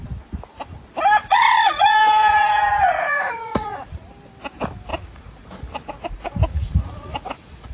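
A rooster crows once, a long call starting about a second in and lasting nearly three seconds, with the pitch rising and then falling away at the end. Later come scattered light clicks and a few dull thuds.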